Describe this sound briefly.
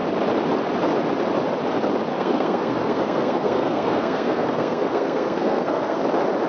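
Powerboat running at high speed over choppy water, heard as a loud, steady rush of wind buffeting a microphone on the bow, mixed with engine noise and water spray.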